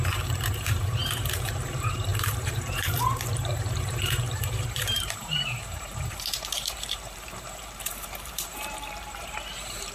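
Scattered soft clicks and small wet drips as green chillies are sliced with a knife straight into a pot of simmering chana dal with lauki. A low steady hum underneath stops about five and a half seconds in.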